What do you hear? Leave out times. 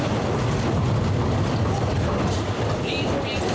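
Vekoma mine train roller coaster running along its track, a steady loud rumble and rattle of the wheels on the rail.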